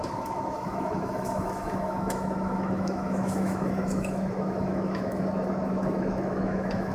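R62A subway car standing at the platform, its onboard equipment giving off a steady hum with one strong low tone and a fainter higher tone, and a few faint ticks scattered through it.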